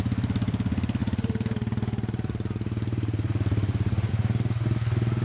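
Old motorbike with a cargo cart running with a loud, rapid, steady putter as it pulls away, easing off slightly near the end; its exhaust pipe is broken.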